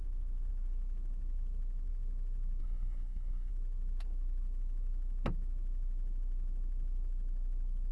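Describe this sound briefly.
Truck engine heard from inside the cab.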